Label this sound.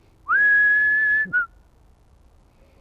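whistle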